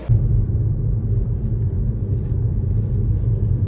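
Steady low rumble of a car driving, heard from inside the cabin. It starts abruptly a moment in.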